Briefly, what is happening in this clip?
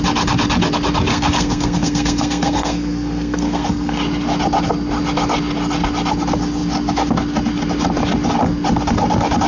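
Leather sheath being rubbed by hand as cream is worked into it, a continuous scrubbing and rubbing.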